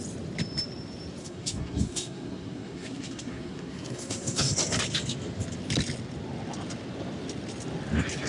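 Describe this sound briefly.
Bicycle riding over brick paving: a steady rush of wind and city traffic.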